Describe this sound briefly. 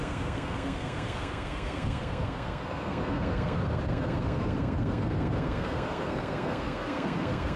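Sea surf washing and breaking against rock ledges, mixed with wind rumbling on the microphone.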